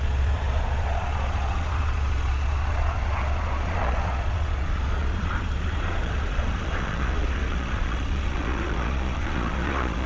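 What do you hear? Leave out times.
2009 Honda CBR1000RR's inline-four engine idling steadily.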